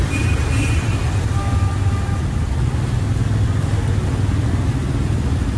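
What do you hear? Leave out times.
City street traffic dominated by motorbikes and scooters running past, a steady low rumble of many small engines.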